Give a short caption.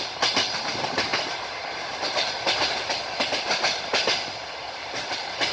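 Passenger train wheels clattering rhythmically over rail joints, heard from inside the carriage over the steady rumble of the running train.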